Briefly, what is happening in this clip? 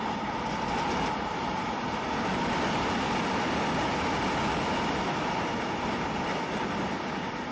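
Suzuki SV650 motorcycle on the move: its 645 cc V-twin engine running under a loud rush of wind noise.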